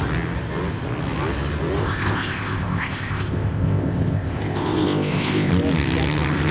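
Several 450-class motocross bikes racing around the track at a distance, their engines revving up and down as the riders accelerate, blending into a steady drone that gets louder about four and a half seconds in.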